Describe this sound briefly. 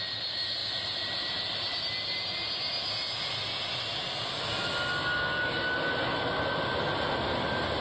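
Boeing 757-300's jet engines spooling up for takeoff.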